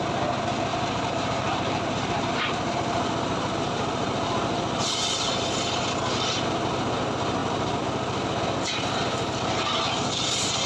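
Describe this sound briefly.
Engine-driven homemade circular saw running steadily.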